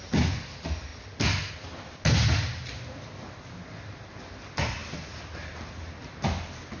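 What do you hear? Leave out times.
Aikido breakfalls on a mat floor: a dozen or more sharp slaps and thuds of a body and hands hitting the mat, each echoing briefly in the hall.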